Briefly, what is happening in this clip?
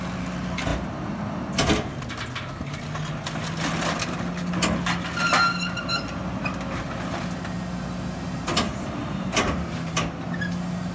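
Rear-loader garbage truck's natural-gas engine speeding up to drive the hydraulic packer.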